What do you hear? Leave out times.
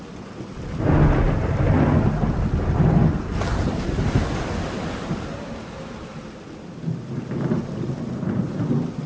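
Thunderstorm.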